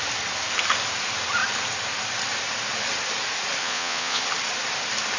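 Hands squishing and massaging raw chicken wings with chopped onion and garlic in a bowl, giving a few faint wet clicks over a steady hiss.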